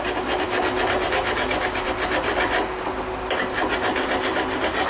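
Hand file rasping in quick short strokes on a steel shaft key at a chain sprocket of a Claas Rollant 46 baler roller; the key has flared slightly and is being filed so it will slide into the keyway. A sharp metallic clink rings out near the end.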